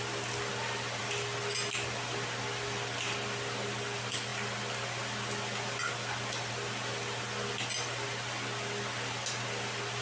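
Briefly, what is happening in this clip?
Steady low electric-fan hum, with a scatter of short sharp clicks and clinks from eating at a plate.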